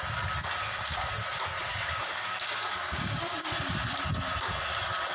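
Automatic double-die paper dona-making machine running, driven by a 1 HP motor: a steady mechanical hum with repeated short clicks and knocks from the pressing dies.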